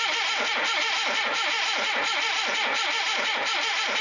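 Starter motor cranking the Talbot Sunbeam Lotus's Lotus twin-cam four-cylinder engine over at a steady, even rhythm without it firing. This is the first start attempt after six years in storage, and the plugs come out dry.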